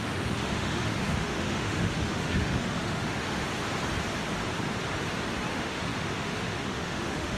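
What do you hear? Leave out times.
Ocean surf breaking and washing in the shallows: a steady, even rush of noise.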